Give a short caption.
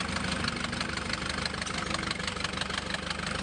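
Allis-Chalmers Model C tractor engine running steadily while pulling a two-furrow plough.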